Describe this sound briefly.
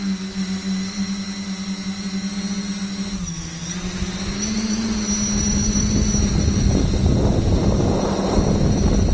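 Tricopter's three brushless electric motors and propellers running in flight.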